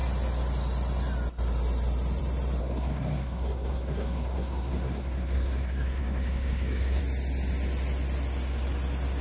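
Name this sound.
air compressor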